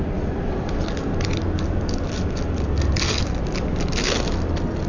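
Foil wrapper of a Donruss basketball card pack being torn open and crinkled: small crackles and clicks of handling, with two louder rips about three and four seconds in.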